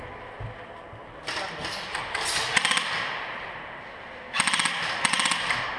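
Airsoft rifles firing full-auto: a rapid rattle of shots about one and a half seconds in, and a second burst near the end.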